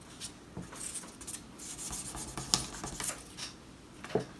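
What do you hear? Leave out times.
Paper strips being handled and glued together with a glue stick: faint rustling and rubbing of paper, with scattered light clicks and taps.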